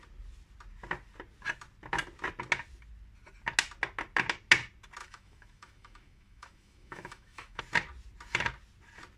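Hard plastic clicking and rattling as hands work a 3D-printed robot arm's forearm loose at the elbow joint. The clicks come in several quick bursts with short pauses between them, the loudest near the middle.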